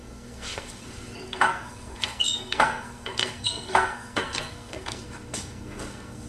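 Engine hoist being worked with a D15B7 engine hanging from it: a run of clunks and clicks, with a couple of short metallic pings, as the handle is pumped and the hanging engine shifts.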